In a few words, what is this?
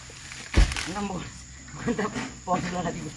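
voice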